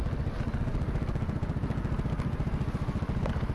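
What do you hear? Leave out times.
Motor scooter engine running steadily under loud, constant wind and road rumble while riding, with a few sharp knocks.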